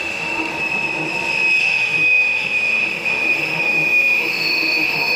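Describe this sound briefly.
Railjet passenger train running through a tight curve, its wheels squealing on the rails in several high steady tones over the rumble of the wheels.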